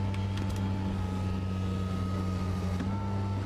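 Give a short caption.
A heavy lifting machine's engine running steadily as it hoists an aircraft engine out of a pit on a rope.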